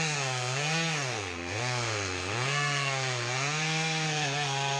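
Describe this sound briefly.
A Stihl MS 193T two-stroke top-handle chainsaw cutting a limb.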